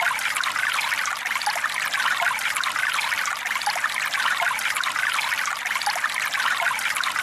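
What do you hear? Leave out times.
Water flowing gently in a steady, even trickle, with fine bubbling and splashing detail throughout.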